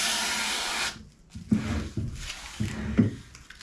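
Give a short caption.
Coarse sandpaper wrapped round a flat stick being rubbed by hand across a planed timber face.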